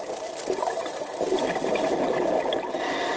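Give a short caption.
Scuba diver breathing through a regulator underwater.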